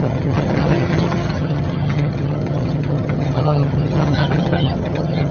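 Steady low road and engine rumble of a moving vehicle, heard from inside it, with faint voices talking briefly about three and a half seconds in.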